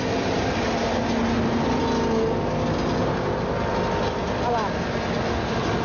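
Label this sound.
truck engine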